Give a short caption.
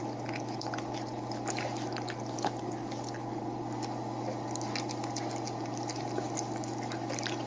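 Cat eating chunky wet cat food from a bowl: a quick, irregular run of small wet clicks and smacks of chewing, over a steady low background hum.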